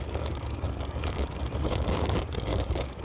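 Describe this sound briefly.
Vehicle engine running steadily while riding a bumpy dirt track, with a heavy rumble of wind and jolts on the microphone and occasional knocks.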